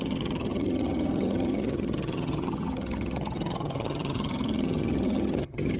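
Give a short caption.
Power hammer running steadily, rapidly hammering a sheet-metal panel over a high-crowned, nylon-topped lower die to stretch it into a dome.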